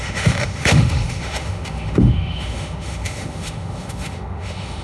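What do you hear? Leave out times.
Hands handling a brass quick-connect coupler and fittings on a soft-wash wand: a few sharp clicks and knocks.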